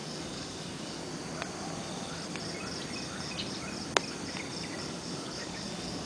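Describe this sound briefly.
Crickets chirping in a steady, evenly pulsed high trill.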